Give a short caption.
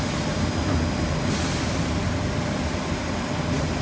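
Steady mechanical running noise of a 1500 W fiber laser cutting machine as its pallet exchange table shuttles the cutting pallets, with a faint steady high whine over it.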